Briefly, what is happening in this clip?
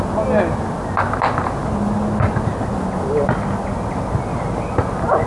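Beach volleyball being played: sharp slaps of hands on the ball at irregular intervals, with short calls from the players.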